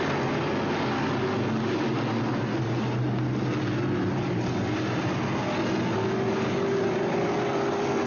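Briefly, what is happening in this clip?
A field of dirt-track Super Street cars with V8 crate engines racing together.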